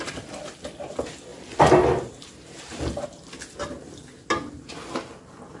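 Wooden spoon stirring zucchini noodles into thick tomato sauce in a pot, with a series of short soft scrapes and knocks against the pan; the loudest comes about one and a half seconds in.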